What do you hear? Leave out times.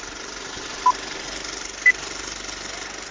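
Old-film countdown leader effect.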